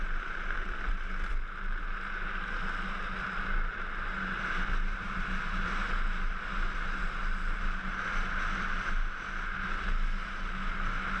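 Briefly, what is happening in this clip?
Drift trike coasting fast downhill on asphalt: a steady rolling roar from its wheels on the road, mixed with wind rushing over the microphone.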